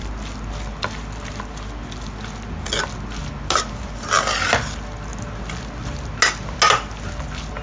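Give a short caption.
Metal spoon stirring and tossing a moist minced-fish mixture in a metal bowl, with irregular clinks and scrapes of the spoon against the bowl.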